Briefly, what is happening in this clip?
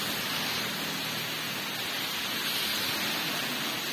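Heavy tropical rain falling steadily on a road and roofs, with cars passing on the flooded road and their tyres spraying water.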